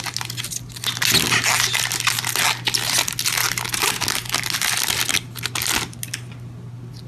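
Foil Magic: The Gathering booster pack wrapper crinkling and crackling as it is torn open and crumpled by hand. It is dense and busy from about half a second in, then dies down near the end.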